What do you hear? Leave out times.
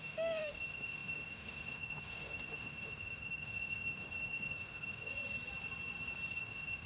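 Steady high-pitched insect drone.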